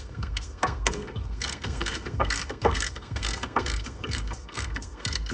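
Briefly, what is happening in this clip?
Hand ratchet wrench clicking in quick bursts as the bolts of a brake caliper are run down and tightened.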